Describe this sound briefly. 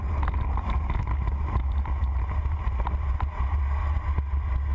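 A mountain bike riding a dirt trail, heard from a handlebar-mounted camera: steady wind rumble on the microphone, with the bike and camera mount rattling and knocking over bumps.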